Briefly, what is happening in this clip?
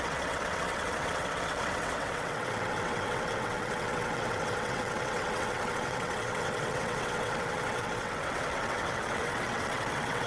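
Diesel engine of a 2006 Peterbilt 378 semi tractor idling steadily.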